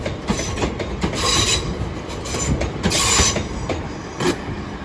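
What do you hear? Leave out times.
A c2c Class 357 Electrostar electric train runs through the station, its wheels clicking over rail joints in rapid irregular clicks with a high wheel squeal and rushing hiss.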